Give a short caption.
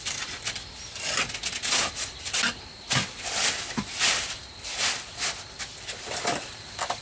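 Steel trowel scraping wet cement mortar, scooped from a pile on a plastic tarp and spread onto a brick wall, in irregular scrapes and taps with the tarp crinkling now and then.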